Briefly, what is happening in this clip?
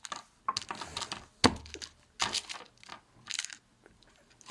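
Handling noise on a phone's microphone: a fabric sleeve rubbing across it and hands knocking it, heard as a string of irregular knocks and scrapes.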